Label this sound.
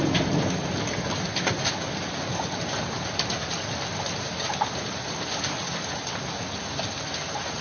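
thunderstorm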